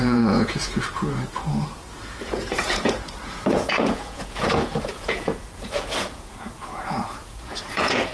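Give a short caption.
Irregular knocks and clatter of wooden bass body blanks and metal clamps being handled and set down on a workbench, as the body wings are fitted against a neck-through blank.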